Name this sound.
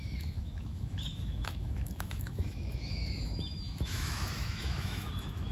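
cat eating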